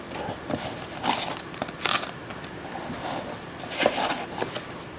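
Small plastic bag and paper instruction leaflet rustling and crinkling as they are handled, in a few short bursts.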